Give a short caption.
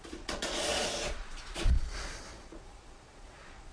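Shrink-wrapped cardboard laptop box being handled while a small knife cuts its plastic wrap.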